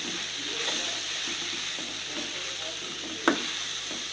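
A metal spoon stirring and scraping bitter gourd curry in a metal pot over a steady frying sizzle, with one sharp knock about three and a half seconds in.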